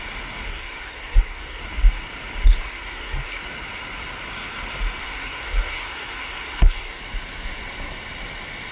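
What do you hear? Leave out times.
Shallow surf washing and hissing, with wind buffeting an action-camera microphone and irregular low thumps from bumps on the camera. A few sharper knocks stand out.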